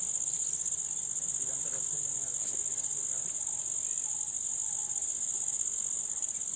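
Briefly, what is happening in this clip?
Steady insect chorus: a continuous, high-pitched buzz that holds one pitch without a break.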